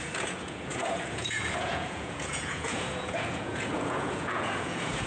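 Scattered light knocks and clicks at irregular intervals over a faint steady background, with a low thud near the end.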